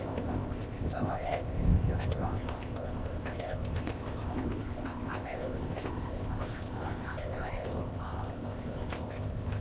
Terlizzi BA, Italia - open-air city market
open-air city market
Terlizzi BA, Italy, 17 February 2015, 10:30